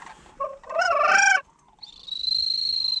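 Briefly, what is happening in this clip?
Sandhill cranes calling.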